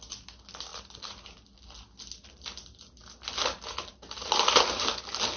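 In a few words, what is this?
plastic film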